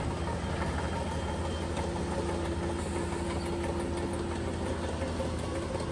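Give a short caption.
Shantui DH17 bulldozer's diesel engine running steadily.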